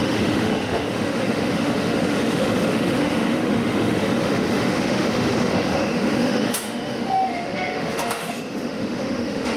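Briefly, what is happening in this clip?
KiHa 40 diesel railcar under way, heard from the driver's cab: a steady running rumble of engine and wheels on the rails, with clicking over rail joints and a few brief high tones.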